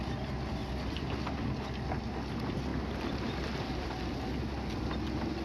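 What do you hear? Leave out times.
Bulldozer's diesel engine running steadily, with continual rattling and clanking of metal and rock and short high squeaks now and then.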